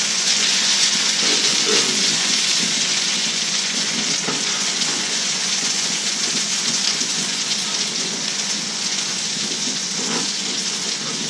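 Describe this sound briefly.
Breaded sticks and egg sizzling steadily as they fry in oil in a frying pan, with the occasional light scrape and tap of a spatula in the pan.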